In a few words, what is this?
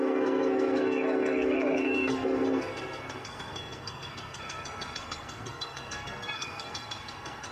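steam whistle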